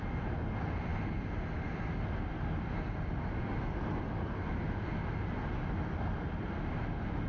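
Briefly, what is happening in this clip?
Steady running noise heard inside a Shinkansen carriage at speed: a dense, even rumble with a faint high steady tone over it.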